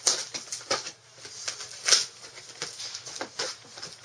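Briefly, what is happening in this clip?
Cardboard shipping box being opened by hand: flaps pulled back and the box handled, an irregular run of crackling, scraping rustles and light knocks.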